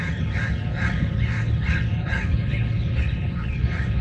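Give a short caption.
Domestic geese honking.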